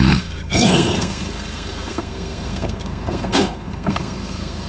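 Low steady hum inside a car, with two loud rustling bumps in the first second and a sharp click about three and a half seconds in.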